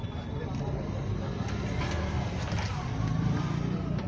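Steady low rumble of background traffic with indistinct voices and a few light clicks.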